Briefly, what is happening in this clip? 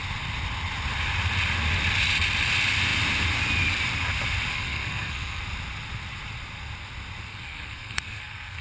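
Wind rushing and buffeting over the microphone of a camera worn by a skydiver descending under an open parachute.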